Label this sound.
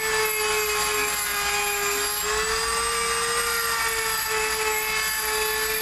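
rotary tool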